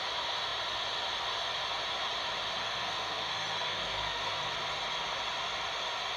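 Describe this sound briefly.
Steady static hiss from an RCI-2950 radio transceiver's speaker, received on 27.185 MHz (CB channel 19) with the squelch open and no voice coming through.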